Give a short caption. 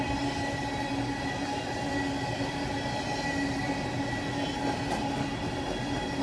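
Freight train of open-top hopper cars rolling past: a steady rumble of steel wheels on rail, with a steady high whine running through it.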